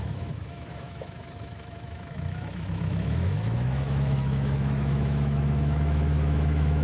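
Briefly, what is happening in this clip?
Yanmar EF453T tractor's diesel engine running while it pulls a rotary tiller through paddy mud.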